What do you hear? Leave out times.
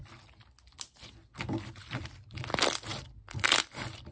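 Hands kneading, stretching and folding clear slime blended with white clay slime, giving irregular sticky pops, clicks and crackles.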